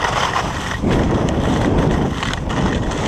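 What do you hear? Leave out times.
Wind rushing over the action camera's microphone during a fast ski run, with the skis scraping and hissing over the snow.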